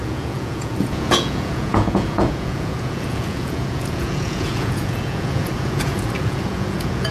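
A glass bowl set down on a wooden cutting board with a short ringing clink, then three quick knocks and clinks. A few faint ticks follow over a steady low hum.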